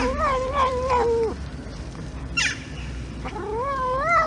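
Domestic cat making long, wavering meow-like calls while eating: two drawn-out calls with a short sharp one between them. It is the food-guarding chatter that the speaker reads as the cat warning everyone to keep away.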